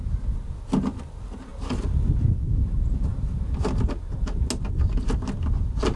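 Light plastic clicks and knocks, several spread out, as replacement mirror glass is worked onto the side-mirror housing of a Volvo VNL truck, over a steady low rumble.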